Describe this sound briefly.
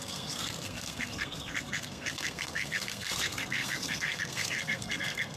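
Mallard ducks quacking and calling on the water, in dense, busy bursts.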